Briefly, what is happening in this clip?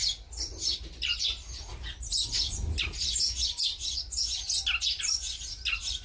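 Small songbirds at a feeder chirping continuously, many short, high chirps overlapping one another in quick succession.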